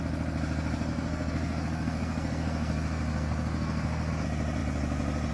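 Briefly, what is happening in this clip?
Engine of a homemade wood-hauling truck running at a steady, unchanging pitch.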